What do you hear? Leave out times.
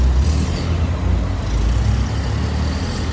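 A road vehicle running: a steady low rumble of engine and road noise.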